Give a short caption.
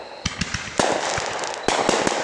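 Aerial fireworks going off in rapid succession.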